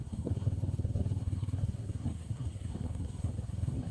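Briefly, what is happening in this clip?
Motorcycle engine running steadily as the bike rides along the highway: a fast, even low throb, with a few light clicks over it.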